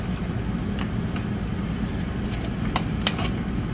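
Several light clinks of a utensil against the soup pot as shrimp are fished out of the broth and served, over a steady low hum.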